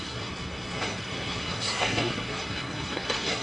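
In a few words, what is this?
train wheels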